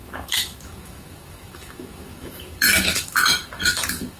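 Metal fork clinking and scraping against a ceramic dinner plate: one sharp click about half a second in, then a quick run of clinks and scrapes near the end.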